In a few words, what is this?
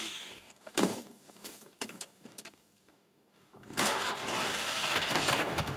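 car engine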